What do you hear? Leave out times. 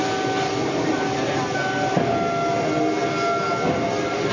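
Railway turntable turning a steam locomotive: a steady mechanical whine of several held tones over a constant hissing noise, with crowd chatter.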